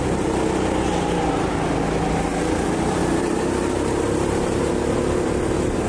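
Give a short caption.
Go-kart engine heard from on board under racing load, its pitch climbing and falling several times as the kart accelerates out of corners and slows into them, over a steady hiss.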